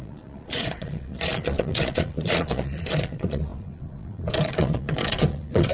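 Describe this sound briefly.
Socket ratchet on a long extension clicking in uneven strokes as it tightens a 15 mm bolt through a fuel tank strap.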